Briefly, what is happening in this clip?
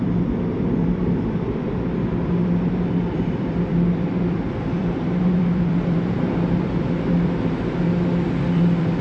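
New York City subway train running into an underground station, its rumble in the tunnel slowly growing louder.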